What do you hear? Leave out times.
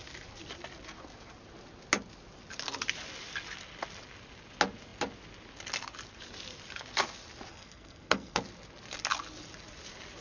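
Eggs being cracked one after another against the edge of a metal egg-bread mould.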